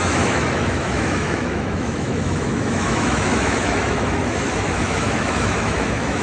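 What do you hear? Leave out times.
Steady rushing din with a constant low hum inside an empty steel liquid-mud tank of an offshore supply vessel.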